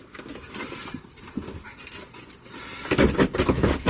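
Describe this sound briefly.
Irregular knocks, scrapes and rustling as a diesel heater unit is handled and lowered into a hole in a van floor.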